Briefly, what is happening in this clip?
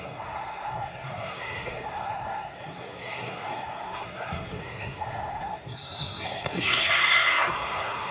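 Basketball dribbling on a hardwood gym floor with sneakers squeaking, over crowd chatter.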